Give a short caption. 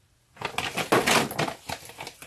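Plastic bag of Epsom salt crinkling as the coarse salt is scooped and poured into a plastic mixing bowl, a dense run of rustles and grainy clicks.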